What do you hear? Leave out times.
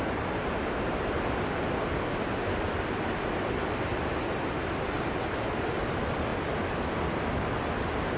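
Steady rush of breaking ocean surf, an even wash of whitewater with no single crash standing out.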